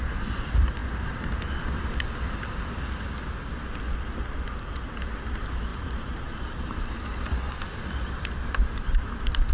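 Wind buffeting a helmet-mounted action camera sealed in its waterproof case while cycling, a low uneven rumble over a steady hiss, with stronger gusts near the end. Scattered small ticks run through it.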